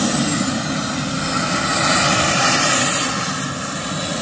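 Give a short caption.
Model jet turbine in a large-scale BAE Hawk running as the model taxis on grass.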